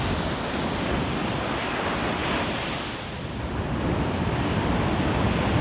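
Ocean surf breaking and washing up a sandy beach in a steady rush, with wind buffeting the microphone in a low rumble.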